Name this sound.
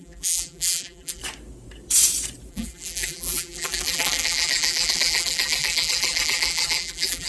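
pliers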